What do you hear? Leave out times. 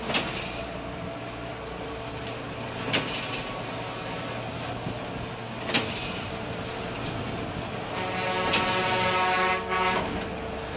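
A concrete mixer pump running under load.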